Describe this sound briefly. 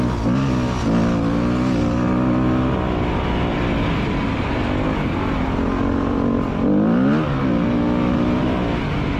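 KTM motorcycle engine running while riding, its pitch rising and falling again and again with the throttle.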